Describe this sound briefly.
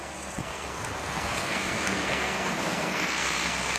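1995 Nova Bus Classic's Cummins diesel engine driving past.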